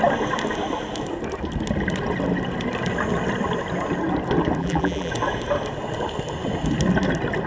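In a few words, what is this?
scuba bubbles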